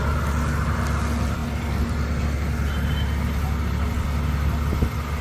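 Engine of a heavy truck running steadily, a low, even engine sound with no change in pace.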